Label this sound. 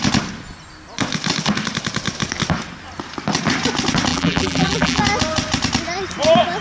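paintball marker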